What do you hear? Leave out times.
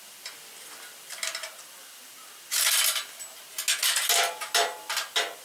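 A thin steel sawmill bandsaw blade clinking and rattling as it is handled and taken off the blade sharpener. A few light clicks come first.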